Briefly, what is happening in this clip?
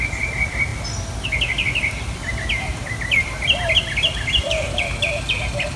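Several wild birds singing outdoors.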